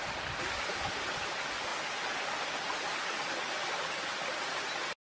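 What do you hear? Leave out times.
Shallow stream running over rocks: a steady rush and babble of water.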